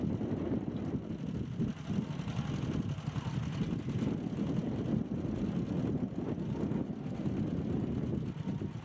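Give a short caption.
Engine of a two-wheel walking tractor (motoculteur) running steadily with a rapid low pulsing.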